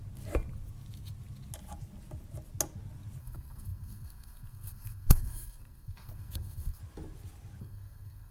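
Small plastic and metal clicks of fuel injectors being worked into an LS fuel rail and their retaining clips fitted, over a faint low hum. A sharp click about two and a half seconds in and a louder snap with a brief rattle about five seconds in.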